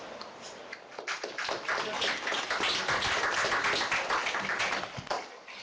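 A small audience clapping: applause starts about half a second in, builds to a steady patter of many hands, and dies away shortly before the end.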